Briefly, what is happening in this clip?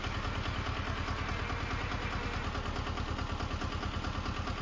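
Tomo Vinković TV-731 tractor's diesel engine running steadily with a rapid, even knock.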